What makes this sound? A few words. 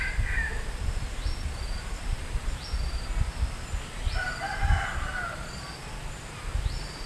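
rooster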